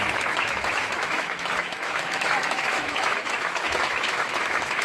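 Large audience applauding: many hands clapping in a dense, steady patter.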